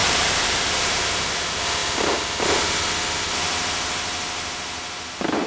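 Loud hiss of static-like noise that slowly fades, broken by two pairs of short pitched blips, one pair in the middle and one near the end.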